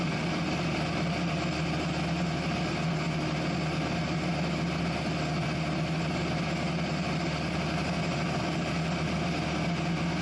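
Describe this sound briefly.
Cessna 172SP's four-cylinder Lycoming IO-360 engine and propeller running steadily in flight, a constant drone heard from inside the cockpit.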